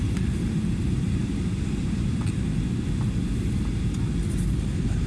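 Airliner cabin noise in flight: a steady low rumble of engines and airflow heard from inside the passenger cabin.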